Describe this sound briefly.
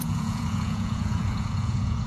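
P-51 Mustang's Merlin V-12 engine running at low power as the fighter lands and rolls out on grass.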